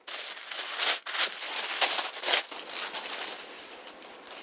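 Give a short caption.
Gift packaging being unwrapped by hand.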